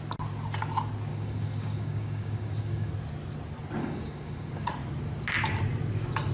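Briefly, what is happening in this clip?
Metal spoon clinking and scraping against ceramic bowls as sauce ingredients are stirred and mashed together.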